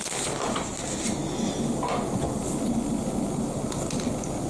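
Plastic Lego pieces handled and pressed onto a small Lego truck build: light plastic clicks and rubbing, with a short rustle just after the start.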